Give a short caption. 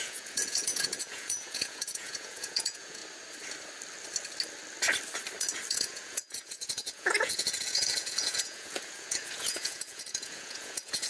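Socket ratchet clicking in rapid runs while undoing the bolts on an exhaust pipe flange, mixed with metal clinks and sharp knocks of the loosened steel exhaust pipe and tools.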